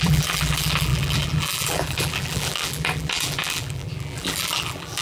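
Small metal sewing machine attachments spilling out of a plastic bag onto a glass counter: a run of irregular sharp clinks and clatters, with the plastic bag crinkling.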